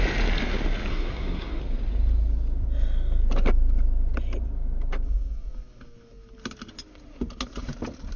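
Mini Cooper car with a strong low rumble as it rolls up. About five and a half seconds in, the rumble drops away, leaving a series of clicks and knocks and a faint falling whine.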